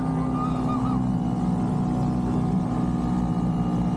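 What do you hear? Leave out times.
Motorized bumper boat's small engine running steadily, with a constant drone as the boat pushes through the water.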